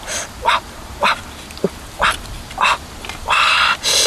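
A dog barking and yipping in a run of short sharp calls, with a longer, louder bark near the end.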